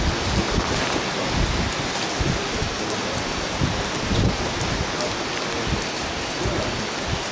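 Outdoor wind: a steady hiss with irregular low gusts buffeting the microphone.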